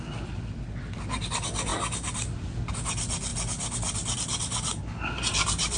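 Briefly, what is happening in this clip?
A hand nail file scraping back and forth across long artificial nails, in a series of rasping strokes with short pauses between them.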